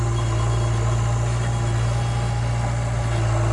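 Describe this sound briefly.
Diesel engines of a JCB 3DX backhoe loader and a Mahindra tractor running steadily while the backhoe loads soil into the tractor's trolley, with a few short knocks.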